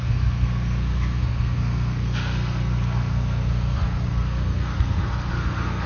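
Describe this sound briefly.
A steady low mechanical hum, with light water splashing from a small child kicking and paddling in a pool.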